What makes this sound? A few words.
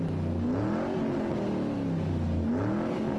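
car engine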